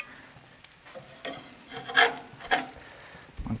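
Metal spatula scraping on a hot plancha as it slides under frying pizza patties: a few short scrapes, the loudest about halfway through, over a faint steady sizzle.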